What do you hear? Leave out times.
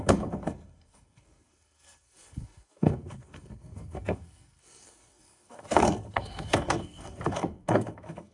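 Plastic wheel arch liner of a Citroen C4 Picasso being pulled and worked out of the front wheel well by hand: flexing, rubbing plastic and knocks in irregular bursts, with short pauses between.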